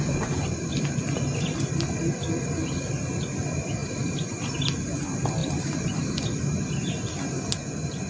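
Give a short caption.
Steady chorus of insects buzzing in the riverside trees, several constant high tones.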